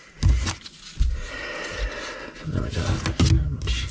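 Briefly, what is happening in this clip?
Small laser-cut plywood tiles being slid, shuffled and set down on a work surface by hand.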